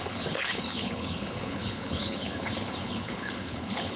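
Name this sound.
street ambience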